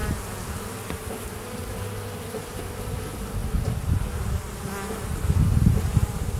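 Honeybees buzzing steadily around an open hive as a comb frame is set back in, a continuous hum with a low rumble swelling about five and a half seconds in.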